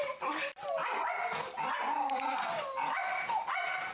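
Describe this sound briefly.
Several dogs whining and yipping excitedly, with some barks, their cries overlapping and sliding up and down in pitch almost without pause. They are worked up over a squirrel seen through a glass door.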